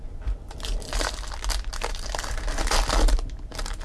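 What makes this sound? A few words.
card pack wrapper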